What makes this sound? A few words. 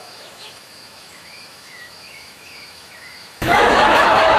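laugh track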